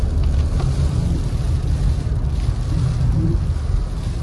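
Car cabin noise while driving on a wet road: a steady low rumble of tyres and engine.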